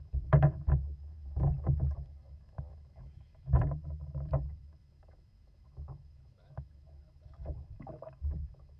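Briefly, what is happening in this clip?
Scattered knocks and clunks of handling gear on a kayak.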